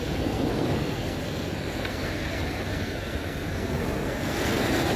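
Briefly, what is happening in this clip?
Small sea waves breaking and washing up on a sandy shore.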